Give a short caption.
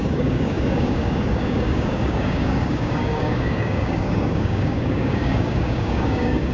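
Double-stack intermodal freight train cars rolling past at close range: a loud, steady rumble of steel wheels on the rails.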